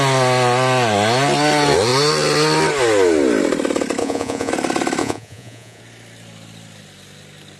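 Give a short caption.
Petrol chainsaw cutting through a thick banyan trunk, its engine revving up and dipping again and again as the chain bites into the wood.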